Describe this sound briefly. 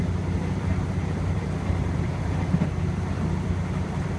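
Steady low rumble and hum of a passenger train running along the track, heard from aboard.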